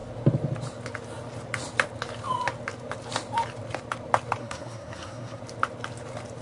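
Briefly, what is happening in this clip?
A metal utensil clinking and scraping against a stainless steel mixing bowl as thick potato salad is stirred.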